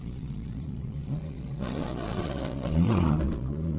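Car engines idling, with one engine revving briefly up and back down about three seconds in.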